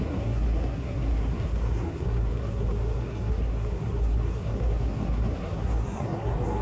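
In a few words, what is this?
vehicle engine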